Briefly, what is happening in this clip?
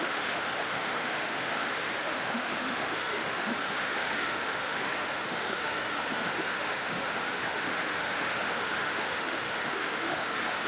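Steady sound of stream water flowing.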